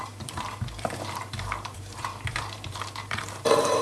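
Toasting cashews stirred with a spatula in a stainless-steel frying pan: light clicks and scrapes of the nuts and spatula on the metal. Near the end a louder rattle as the nuts are tipped out of the pan into a bowl.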